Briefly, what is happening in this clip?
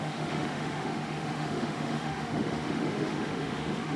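Boat engine running steadily with a low hum, mixed with wind buffeting the microphone.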